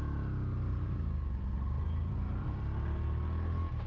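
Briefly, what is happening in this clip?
Motorcycle engine running and picking up speed.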